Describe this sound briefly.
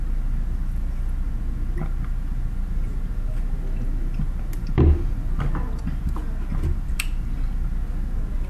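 A plastic drink bottle being handled and knocked against a desk: three dull knocks.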